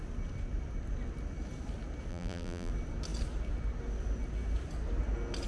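A low steady rumble of outdoor background noise, with two short crinkles of a plastic rubbish bag being handled as litter is gathered, about two and a half seconds in and again near the end.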